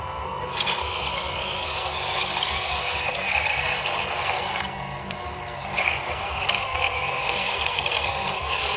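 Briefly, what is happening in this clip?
Electric hydraulic pump of an RC hydraulic excavator running with a steady whine.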